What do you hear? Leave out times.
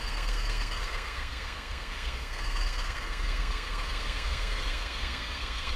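Racing go-kart engine running at speed.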